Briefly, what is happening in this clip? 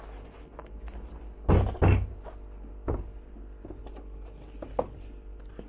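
Cardboard strips being handled and fitted into a wooden frame: scattered rustling and sharp knocks.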